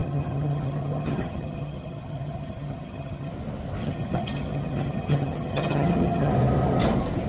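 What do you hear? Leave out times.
Heritage tram running on its rails.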